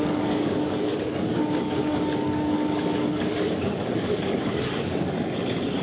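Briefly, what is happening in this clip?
Indian Railways express train, hauled by an electric locomotive, approaching and passing at speed.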